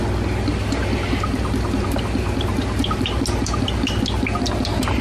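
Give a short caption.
Cooking oil poured from a plastic bottle into a non-stick frying pan: a quick, uneven run of small glugs and splashes over a steady low hum.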